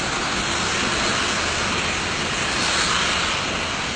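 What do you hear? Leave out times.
Steady rushing of a waterfall pouring down a rock face, with wind buffeting the microphone.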